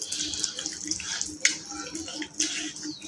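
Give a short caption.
A hand squeezing and kneading wet grated bottle gourd with gram flour and water in a steel bowl: irregular wet squelches and squishes with a few sharper clicks against the bowl.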